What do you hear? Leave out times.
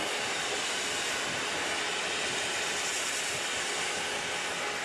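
Two diesel freight locomotives running under power as they lead a train of hopper cars, a steady, unchanging engine and rail noise with a faint whine.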